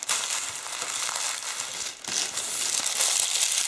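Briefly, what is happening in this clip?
Thin paper crinkling and crackling as it is crumpled and pressed into shape by hand, swelling and easing in waves.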